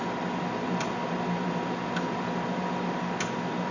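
Galaxy DX86V CB radio's receiver hissing through its speaker with a steady test tone under the noise, as the incoming test signal is dialed down to check receive sensitivity. A few short clicks, about a second apart, come from the level being stepped down.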